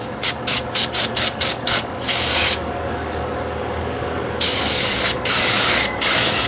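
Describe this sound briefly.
Aerosol can of carburettor cleaner spraying onto a small metal carburettor dome in a series of hissing bursts.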